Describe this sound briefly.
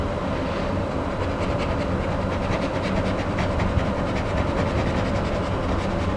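Fine paintbrush working oil paint on a stretched canvas: faint, irregular scratching strokes over a steady low hum.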